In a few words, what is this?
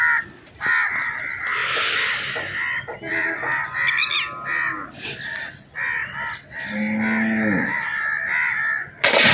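gunshot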